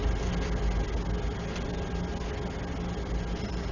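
Steady low hum with an even hiss over it, the background noise of the room and recording, and a faint click about one and a half seconds in.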